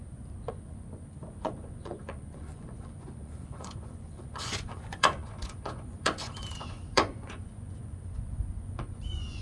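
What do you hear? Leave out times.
Scattered sharp plastic clicks and rattles of a wiring-harness connector being handled and fitted to a replacement airbag sensor, over a steady low rumble.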